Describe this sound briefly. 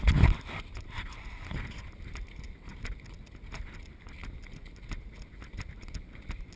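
Running footsteps on a dirt trail, heard as an irregular patter of knocks with rubbing from a body-worn camera.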